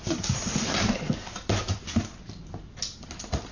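Hands handling a cardboard shipping box: fingers picking and scratching at its packing tape, with scattered light taps and knocks on the cardboard.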